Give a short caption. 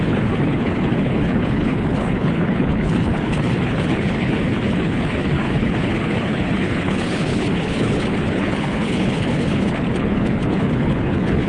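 Steady rushing noise of an SUV on the move: road and wind noise, level throughout.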